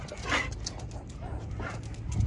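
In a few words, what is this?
dog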